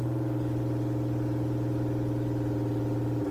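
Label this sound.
diesel engine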